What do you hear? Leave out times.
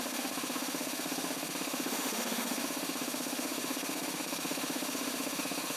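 MK5 pneumatic rock drill rig drilling into rock, a steady dense hammering with air hiss.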